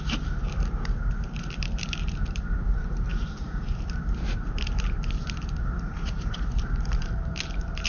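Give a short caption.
Hand scooping and sprinkling coarse pink scenery flock over a model tree and a plastic tray: irregular small crunches, scrapes and the patter of grains landing, over a steady low hum.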